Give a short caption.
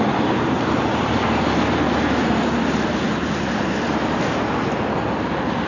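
Airbus A320 airliner's jet engines passing low overhead on final approach.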